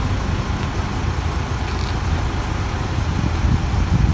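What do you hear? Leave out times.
A motor vehicle running: a steady low engine and road rumble.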